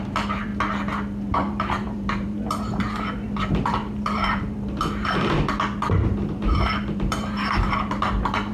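Dishes and cutlery being handled: a run of light clinks and knocks, with a louder knock about five and a half seconds in, over a steady low hum.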